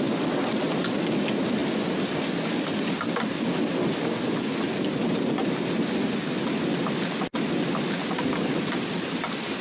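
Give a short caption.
Thick mutton kurma gravy bubbling as it simmers in the pan, a steady seething with scattered small pops that slowly fades.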